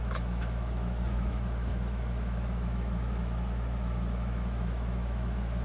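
A steady low hum runs throughout, with one short click just under half a second in.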